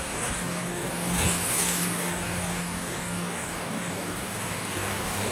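Small sea waves breaking and washing up on a sandy beach, as a steady rushing hiss that swells about one and a half seconds in as a wave washes in.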